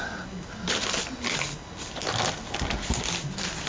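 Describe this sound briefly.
Crinkling of a plastic anti-static bag being handled, with scattered small clicks and knocks of computer parts on the desk.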